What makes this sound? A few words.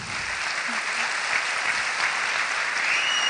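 audience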